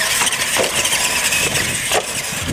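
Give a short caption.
Two electric R/C monster trucks racing on concrete, their motors whining with a wavering pitch and their tyres hissing on the pavement. Sharp knocks come as they hit and land off wooden jump ramps.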